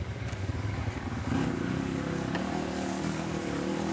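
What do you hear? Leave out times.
Sport quad (ATV) engine revving up and down as it rides through mud and climbs a trail.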